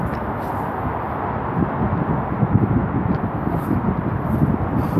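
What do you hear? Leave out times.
Wind buffeting the microphone: a steady, rough rumble.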